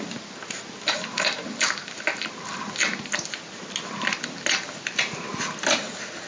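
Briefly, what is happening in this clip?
Newborn Bracco Italiano puppy suckling at its mother's teat.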